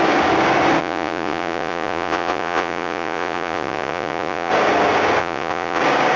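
Engines of a suction dredge boat running steadily and loudly under a dense rushing noise, their low hum shifting slightly in pitch every second or so.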